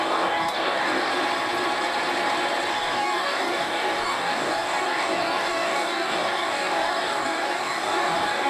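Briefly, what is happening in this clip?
Small metal lathe running, its turning tool taking a steady cut along an aluminium piston blank to bring its outside diameter down to size. The motor and spindle whine and the cutting noise hold at an even level throughout.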